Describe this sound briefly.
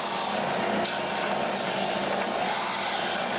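Ridgid oscillating belt and spindle sander running steadily with a vacuum drawing through its dust port, giving a constant motor whine. A piece of wood is pressed against the moving sanding belt in about four passes, each adding a rasping hiss over the whine.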